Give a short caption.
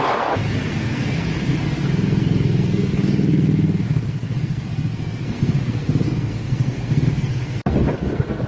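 Motorbike engine running steadily while riding.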